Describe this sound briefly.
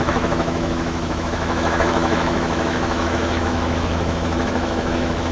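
Steady drone of running engines.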